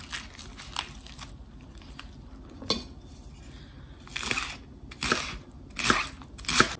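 Iceberg lettuce leaves crinkling as they are rolled by hand, then a kitchen knife slicing through the rolled lettuce onto a wooden cutting board: five crisp crunches, the last four about a second apart.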